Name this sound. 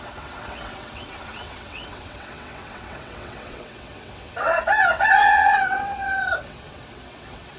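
rooster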